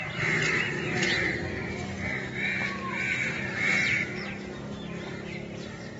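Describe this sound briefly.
Crows cawing.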